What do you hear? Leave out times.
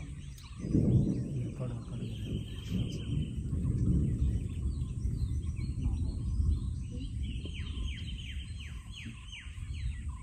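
Forest birds calling throughout, with repeated high trills and a run of lower evenly spaced notes.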